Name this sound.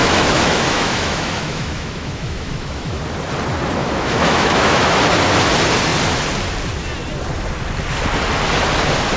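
ocean waves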